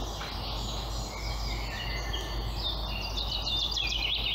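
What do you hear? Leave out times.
Wild songbirds singing.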